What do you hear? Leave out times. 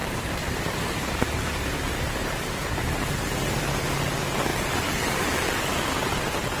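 Heavy rain falling steadily, with vehicles passing on the wet road.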